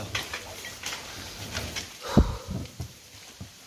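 Handling noises from an inflatable life raft being tied off: rustling, small knocks and one louder thump a little over two seconds in, under faint low voices.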